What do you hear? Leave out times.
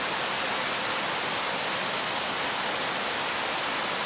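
Steady rush of a tall waterfall pouring down a rock face.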